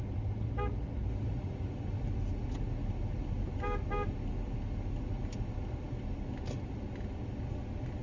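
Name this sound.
vehicle horn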